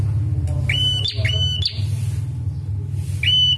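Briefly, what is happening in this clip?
A tailorbird singing.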